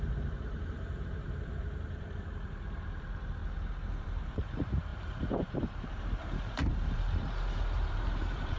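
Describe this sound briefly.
Nissan Skyline's engine idling as a steady low rumble.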